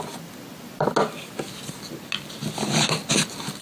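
Nail stamping tools worked on a metal stamping plate: two sharp clicks about a second in, then short high scraping sounds as polish is scraped across the plate, and a last click near the end.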